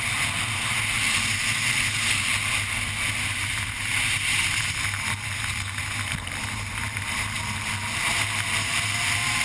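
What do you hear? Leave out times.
Onboard sound of a Honda Civic Type R N3 rally car driving a gravel stage: its engine running hard, with tyre and gravel noise and wind, steady throughout.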